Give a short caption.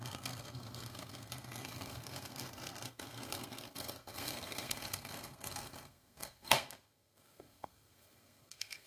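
A knife blade drawn along a steel ruler, slicing through leather in three long rasping strokes, with sharp clicks and taps of the ruler and blade between cuts; the loudest is a single click after the first stroke.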